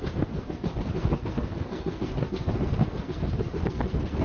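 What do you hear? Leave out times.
Express train running at speed, its coach wheels on the track making a steady rumble with many quick clickety-clack clicks over the rail joints.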